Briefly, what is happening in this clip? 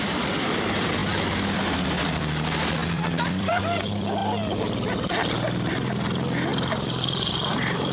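Open 4x4 off-roader's engine running under load as it drives through a shallow river, with water splashing and spraying.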